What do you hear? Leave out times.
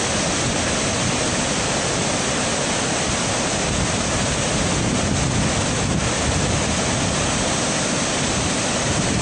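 Steady rushing of the Great Falls of the Passaic River, a large river waterfall.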